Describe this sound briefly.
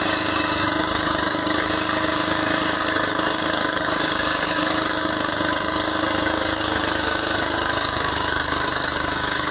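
Honda BF40B four-stroke outboard engine idling steadily out of the water, cooled by a hose, with water splashing out around the propeller.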